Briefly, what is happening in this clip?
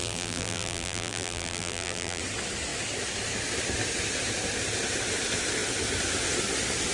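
Rushing water of a mountain stream, with a strong gush of water pouring over rocks into a pool.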